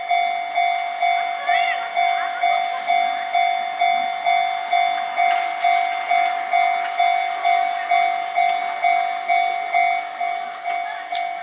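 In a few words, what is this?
level crossing alarm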